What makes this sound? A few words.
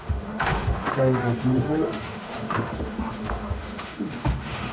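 voice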